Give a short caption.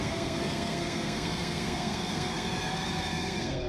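Supercharged V8 of a 2019 C7 Corvette Z06 accelerating, heard from inside the cabin with its pitch rising.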